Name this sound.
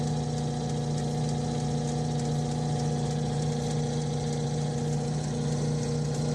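diesel engine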